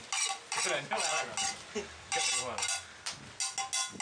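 A spoon scraping and clinking against a metal wok as food is stirred and mixed, in a quick irregular run of scrapes, some with a short metallic ring.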